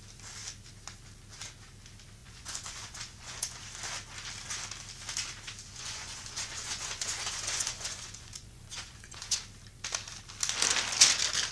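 Wrapping paper rustling and crinkling as it is handled and cut, growing louder near the end, with a sharp knock just before the end. A steady low electrical hum runs underneath.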